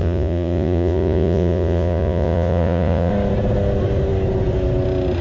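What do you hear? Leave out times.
Turbocharged Yamaha YXZ1000R side-by-side's inline three-cylinder engine running hard, heard from on board.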